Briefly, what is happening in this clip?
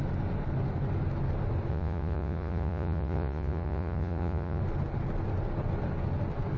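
Combine harvester running under load while harvesting corn, heard from inside the cab: a loud, steady low drone from the engine and machinery.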